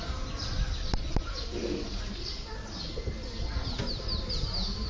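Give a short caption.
Pigeons feeding on the ground with low cooing.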